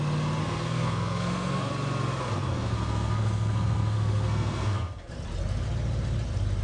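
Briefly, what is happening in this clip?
Cadillac HT4100 4.1-litre V8 of a 1984 Fleetwood limousine revving hard in a burnout, the tires spinning and squealing on pavement.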